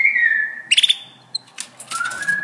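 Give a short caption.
Domestic canaries singing in short whistled notes and sliding phrases with pauses between, mixed with scattered clicks and wing flutters in the cage.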